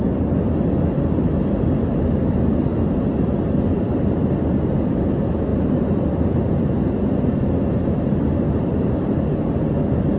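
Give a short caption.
Cabin noise inside an Embraer ERJ-145 regional jet under way: the steady roar of its rear-mounted Rolls-Royce AE 3007 turbofans and airflow.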